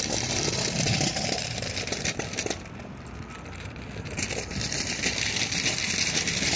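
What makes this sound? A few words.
scooter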